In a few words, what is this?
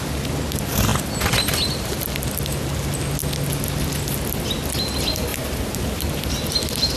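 songbird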